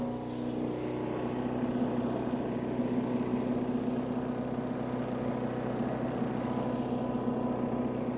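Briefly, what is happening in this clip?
Gas-engine chipper shredder running steadily.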